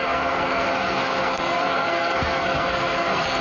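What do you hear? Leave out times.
Engines of UNAC 300RR² road-rail brush cutters running steadily as the machines manoeuvre, a drone with a few steady tones over low rumble.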